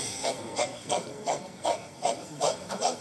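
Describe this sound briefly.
Steam sound of a gauge 1 brass model of a Prussian T 9.3 (class 91.3-18) tank locomotive.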